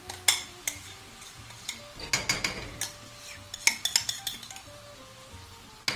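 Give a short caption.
A metal utensil clinking and scraping against a ceramic bowl and a frying pan as ricotta is spooned onto sautéing zucchini, in several clusters of sharp clicks, over a faint steady sizzle from the pan.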